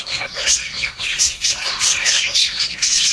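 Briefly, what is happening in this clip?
Chickens clucking among a dense chatter of short, high chirping bird calls, with now and then a flutter of wings.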